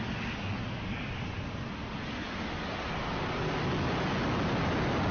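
Rocket Lab Electron's nine Rutherford first-stage engines firing at liftoff: a loud, steady rocket noise with a deep rumble, growing a little louder about three and a half seconds in.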